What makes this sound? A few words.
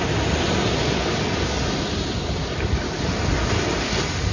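ocean waves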